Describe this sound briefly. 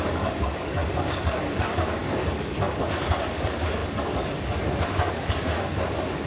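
Freight train of bogie hopper wagons rolling past, wheels clattering steadily on the rails over a continuous low rumble.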